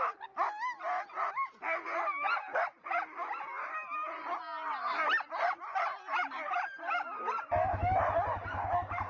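Harnessed husky sled dogs barking, yipping and howling excitedly in a chorus of overlapping calls, eager to run. About seven and a half seconds in, a quad bike's engine starts running with a low, fast-pulsing rumble under the dogs.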